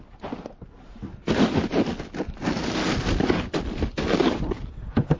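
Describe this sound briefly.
Crinkling and crackling of a plastic ice bag inside a cooler, with knocks, as a caught striped bass is put in and the cooler is handled, in two loud spells.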